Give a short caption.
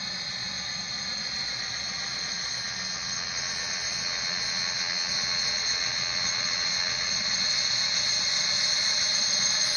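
HO-scale BNSF SD40 model diesel locomotive running with a steady high whine over a low engine drone.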